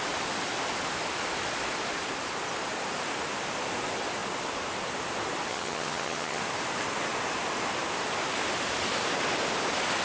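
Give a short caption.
Sea surf washing over a rocky reef shelf: a steady rush of breaking water that swells a few times as waves come in.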